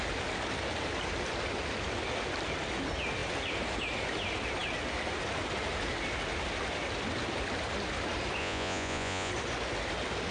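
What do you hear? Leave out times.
Shallow river running over pebbles: a steady rushing.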